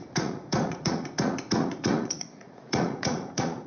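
Slide-hammer fork seal driver tapped down the stanchion of a Kawasaki ZX-7R upside-down fork, striking gently about three times a second with a short metallic ring, pausing for about a second midway. It is driving a new oil seal into its seat in the fork leg, the seal not yet fully home.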